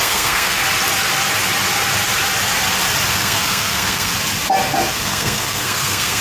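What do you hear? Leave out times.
Diced potatoes and green long bean seeds sizzling steadily in hot oil in a metal kadhai.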